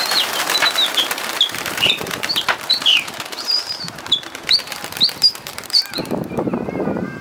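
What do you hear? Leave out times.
A flock of domestic pigeons taking off and flying, a dense flurry of flapping and clapping wings, with repeated high whistles and chirps over the wingbeats.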